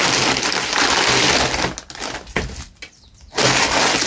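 Parcel packaging crinkling and crackling as it is torn open by hand, stopping briefly for about a second past the middle before starting again.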